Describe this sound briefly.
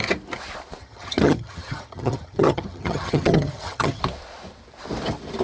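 Split firewood being stacked.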